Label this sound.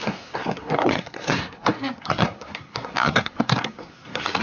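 handling noise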